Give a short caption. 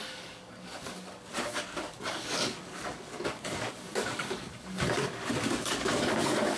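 Cardboard packaging being handled: an inner cardboard box sliding and scraping out of its outer retail box.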